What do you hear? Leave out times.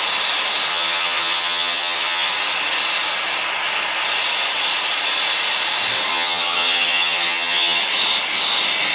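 ASCO air-fuel brazing torch burning with a steady hissing flame on a copper pipe joint.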